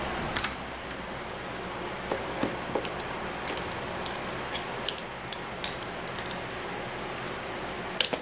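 Light clicks and taps of small objects being handled on a tabletop as a hand picks up a plug-in surge protector, with a louder burst of handling noise near the end.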